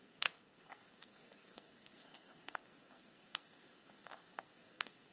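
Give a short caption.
Origami paper being folded and creased by hand: faint crinkling and rustling, with sharp little clicks and scrapes as fingers press the folds flat.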